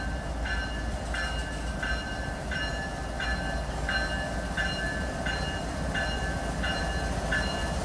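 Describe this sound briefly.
Diesel locomotives of a BNSF ballast train rumbling slowly past at close range and coming to a stop.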